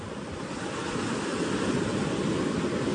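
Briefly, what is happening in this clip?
Pacific Ocean surf breaking against rocks and the pilings of a wooden pier: a continuous rushing wash that swells and eases with each wave.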